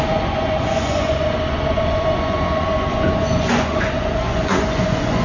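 A Taipei Metro Bannan line train standing at the platform, its equipment giving a steady hum at one pitch over a low rumble. Two sharp knocks come about a second apart a little past the middle.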